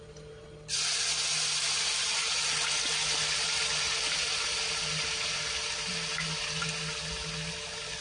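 Ground spice paste dropped into hot oil in a wok, sizzling all at once about a second in, then slowly dying down as it fries.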